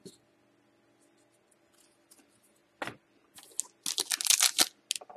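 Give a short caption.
Trading cards and a foil Upper Deck Artifacts hockey card pack being handled: scattered light clicks and rustles of cards set down.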